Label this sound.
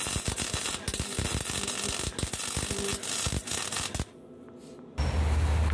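welder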